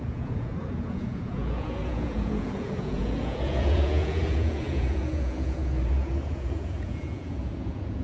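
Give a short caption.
A motor vehicle driving past on the street.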